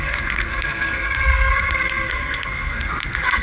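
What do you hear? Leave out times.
Skis sliding over snow, heard through a GoPro carried on the run: a steady low rumbling hiss broken by frequent small clicks.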